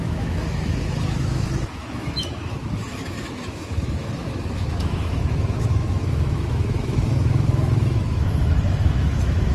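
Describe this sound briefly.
Busy street traffic: car and motorbike engines running steadily, with voices faintly in the background.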